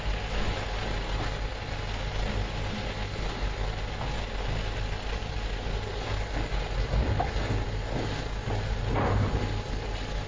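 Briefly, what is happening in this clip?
Small puti fish sizzling as they fry in a mustard-oil masala in a karahi, with a steady hiss.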